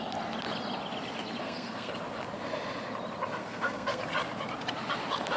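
Yellow Labrador dogs panting as they play, with a scatter of short clicks in the second half.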